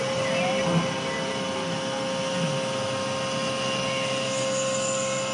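A 4 mm four-flute carbide end mill in a Langmuir Systems MR-1 CNC mill, full-width slotting CPM 154 stainless steel at 8,000 rpm. It makes a steady, high cutting whine over the spindle's running noise. The main whine tone drops out briefly near the end.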